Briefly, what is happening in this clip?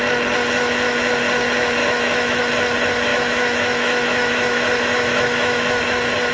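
Countertop blender motor running steadily, blending a liquid mix of hot water, coconut oil, coffee and cream.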